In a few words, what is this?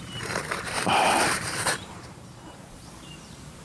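plastic bag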